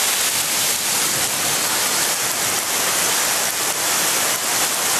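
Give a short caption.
Hail and rain pelting down in a loud, steady hiss.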